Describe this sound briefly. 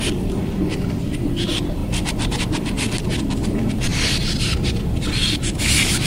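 Folded tissue rubbed over oil-pastel colouring on notebook paper to blend it: faint, irregular scratchy rubbing strokes.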